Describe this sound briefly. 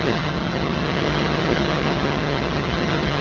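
Steady rush of airflow around a Slingsby Capstan glider's cockpit and canopy while on aerotow behind a tug plane.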